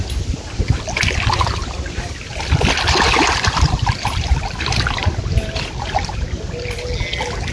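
Wind buffeting the microphone over small waves lapping at the lakeshore, with a louder rush of water about two and a half seconds in.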